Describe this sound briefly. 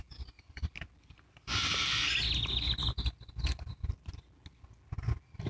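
Dog gnawing a bone: irregular crunching and clicking of teeth on bone.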